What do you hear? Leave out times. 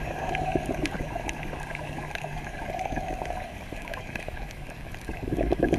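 Muffled underwater water noise heard through a submerged camera's housing while snorkelling over a coral reef.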